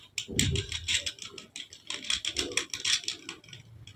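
Light, irregular metal clicks and rattles as nuts and washers are turned by hand onto the studs of an electric water heater's heating-element flange, with a few soft knocks.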